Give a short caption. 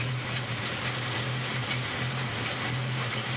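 Engine of a 1925 Indiana truck running steadily as the truck drives slowly.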